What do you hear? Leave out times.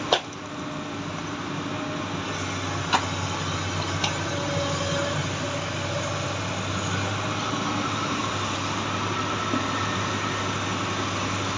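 Large diesel engine of a tracked excavator running steadily.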